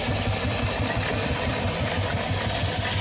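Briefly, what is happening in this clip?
Miniature live-steam traction engine chuffing as it drives slowly, its exhaust beats in a steady rhythm over a hiss of steam.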